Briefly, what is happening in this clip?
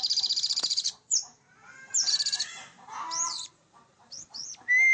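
Male olive-backed sunbird (sogon) singing.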